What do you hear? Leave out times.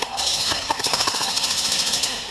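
Electric airsoft rifle firing on full auto.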